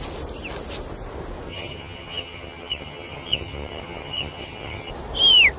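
Golden eagle chicks begging while being fed: a string of faint, short, high peeps, each slurring downward, at uneven intervals, then one louder, longer falling call about five and a half seconds in.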